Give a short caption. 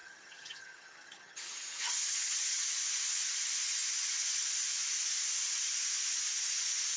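Pressure cooker whistling.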